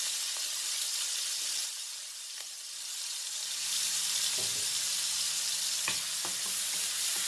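Onions sizzling as they fry in hot oil in a pan, a steady loud hiss that eases slightly for a moment in the middle. A few knocks of a utensil against the pan come as they are stirred.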